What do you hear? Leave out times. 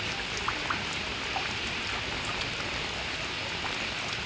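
Water from a garden fountain falling and splashing steadily, an even hiss with scattered small drips.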